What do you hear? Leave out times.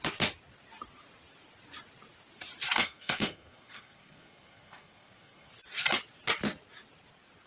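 Magic: The Gathering cards being moved one at a time from the back to the front of a hand-held stack.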